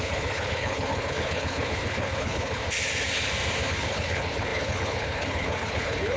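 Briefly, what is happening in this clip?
Amtrak GE Genesis diesel locomotive running with a steady low drone.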